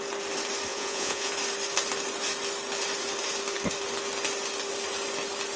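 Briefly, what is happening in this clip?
Stick-welding arc crackling and hissing steadily, with a steady hum under it: an Evrolux IWM190 inverter welder burning a basic-coated LB-52U electrode on an overhead weld.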